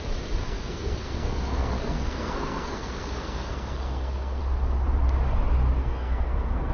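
Stream water splashing over a small concrete weir, fading after about halfway as the water falls behind. A low rumble swells up around then and eases off near the end.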